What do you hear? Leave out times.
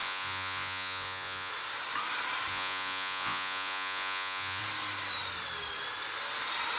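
A Vonder electric drill mounted in a drill stand runs without stopping as it bores holes into wooden blocks one after another.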